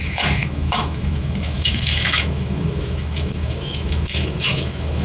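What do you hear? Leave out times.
Slime being squished in the hands, giving irregular sharp little clicks and pops.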